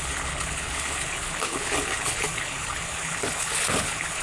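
Thickened sauce simmering and bubbling in a non-stick frying pan while a plastic spoon stirs in seasoning, clicking and knocking against the pan several times; the loudest knock comes near the end.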